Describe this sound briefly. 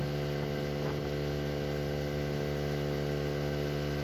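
Small motorboat's engine running at a steady cruising speed, an even unbroken drone.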